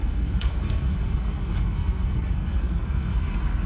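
Car cabin noise while driving: a steady low engine and road rumble, with a short click about half a second in.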